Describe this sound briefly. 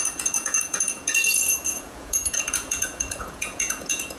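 Steel spoon stirring water in a drinking glass, clinking rapidly against the sides with a ringing glass tone. The stirring comes in four bouts, one glass after another, with short pauses between them.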